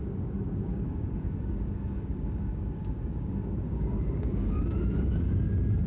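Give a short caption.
Cabin noise inside a Boeing 737 MAX 8: a steady rumble with a low hum.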